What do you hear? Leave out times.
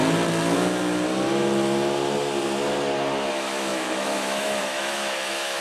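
Supercharged pulling engines of modified tractors and trucks running at full throttle in a string of short clips, each cut off abruptly with brief quieter gaps between.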